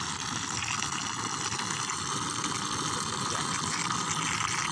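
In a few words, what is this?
water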